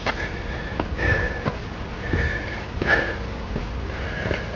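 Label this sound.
breathing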